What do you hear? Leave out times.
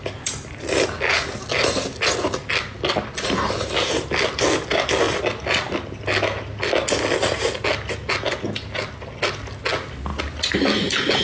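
Close-up slurping and chewing of enoki mushroom strands coated in chili broth: wet slurps and crunchy bites in quick, irregular succession.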